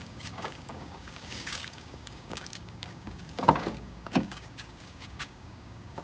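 Driver's door of a 2010 Ford Mustang GT being unlatched and opened: two sharp clunks less than a second apart, a little over halfway in, amid small clicks and handling noises.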